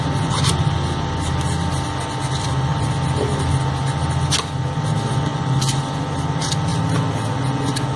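Pink colored pencil scratching back and forth across crepe paper while the paper's edge is coloured, with a few light clicks and a steady low hum underneath.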